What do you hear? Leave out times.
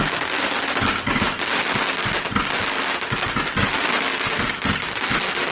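A ground-based consumer firework spraying a column of sparks, with a rapid, continuous crackling and popping.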